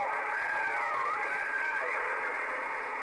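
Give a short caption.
Galaxy CB radio receiver hissing with band static, narrow-band and steady.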